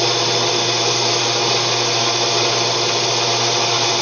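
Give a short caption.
Grizzly G0602 lathe turning aluminium bar stock dry: a steady spindle-and-cutting hum with a high whine.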